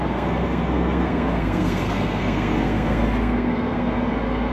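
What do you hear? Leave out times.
Inside a Mercedes-Benz Conecto NG CNG city bus under way: its rear-mounted Mercedes M 936 G turbocharged gas engine and cooling fan run noisily.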